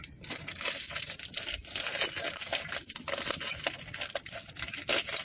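Minecraft mini-figure blind-pack wrapper being torn open and crinkled by hand: a dense run of small crackling rustles.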